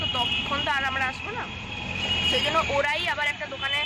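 A woman speaking, over a steady low rumble of a car engine and street traffic heard from inside the car.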